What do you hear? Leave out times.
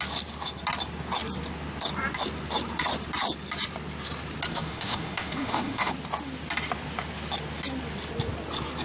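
Knife blade scraping the scales off a sand goby on a plastic tray.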